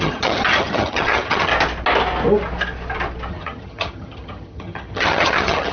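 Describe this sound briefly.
Stiga table hockey game in play: plastic player rods sliding and twisting, with the puck and plastic figures clacking off sticks and boards.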